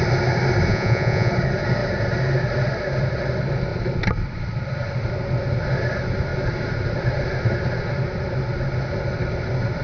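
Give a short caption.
Motorcycle engine running steadily at road speed, as heard by the rider.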